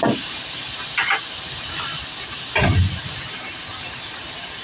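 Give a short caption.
Steady high hiss.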